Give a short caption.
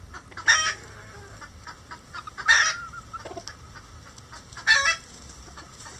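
Bantam chickens clucking and calling.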